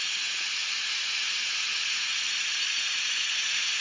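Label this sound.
steam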